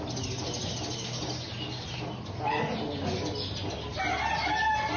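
Fowl calling: a short call about two and a half seconds in, then one long drawn-out crow lasting over a second near the end.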